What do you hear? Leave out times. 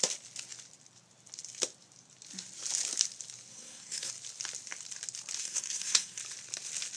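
Mailer envelope crinkling and tearing as hands rip it open, with several sharp rips standing out from the crinkling.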